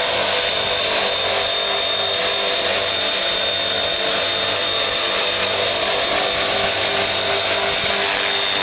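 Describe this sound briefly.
Electric RC model helicopter (Bell UH-1 Huey) running steadily: the motor's high whine over the spinning rotor.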